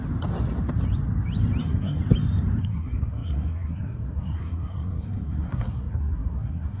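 Birds chirping over a steady low wind rumble on the microphone, with one sharp knock about two seconds in.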